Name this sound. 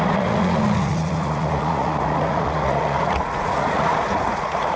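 wind noise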